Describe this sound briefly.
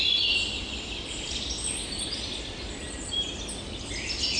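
A chorus of many birds chirping and trilling over one another, short high calls overlapping without a break, above a steady low rumble.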